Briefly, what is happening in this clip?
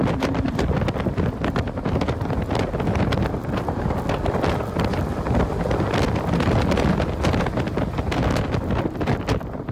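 2014 Porsche 981 Cayman S's flat-six engine driven hard on a race track, heard from inside the cabin under heavy wind and road noise, at speeds between about 60 and 110 mph.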